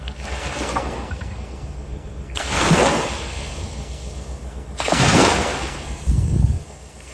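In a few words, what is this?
waves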